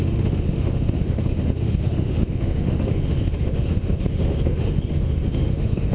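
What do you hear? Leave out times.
Harley-Davidson touring motorcycle's V-twin engine running steadily at cruising speed, heard from the rider's seat with wind and road noise mixed in.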